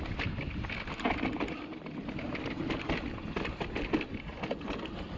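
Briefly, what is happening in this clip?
Mountain bike descending a dirt trail: knobby tyres rolling over clay and roots, with a continual rattle of chain and frame and frequent sharp knocks over bumps.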